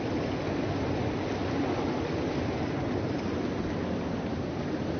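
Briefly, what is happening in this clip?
Steady rush of flowing river water.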